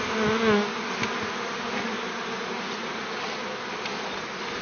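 Honeybees buzzing in a steady hum from an open hive under inspection, a little louder for a moment in the first second.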